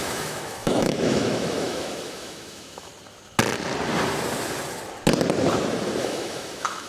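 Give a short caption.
T-Sky Rain Maker 500-gram, 25-shot fireworks cake firing.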